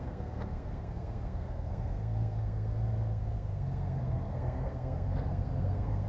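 Steady low rumble, with a faint sharp click about half a second in and another about five seconds in.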